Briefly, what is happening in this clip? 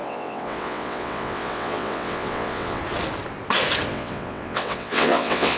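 BMX bike riding on pavement.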